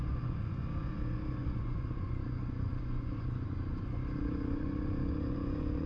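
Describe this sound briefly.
Honda CRF250L single-cylinder four-stroke engine running under way, its note dropping and climbing several times, over a steady low rumble.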